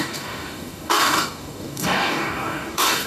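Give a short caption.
Metal tongs clinking and scraping against a ceramic plate while picking up small potatoes: a few sharp clinks.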